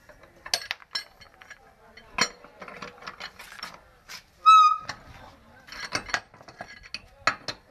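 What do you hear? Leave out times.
Hydraulic bottle jack pumped by its handle.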